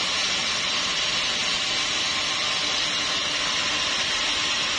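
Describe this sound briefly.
Vertical band sawmill running, its blade sawing through a large log with a steady, even hiss.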